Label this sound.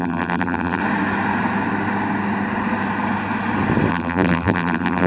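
combine harvester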